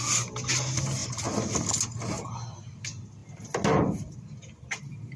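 Rustling and handling noises, then one sharp knock about three and a half seconds in.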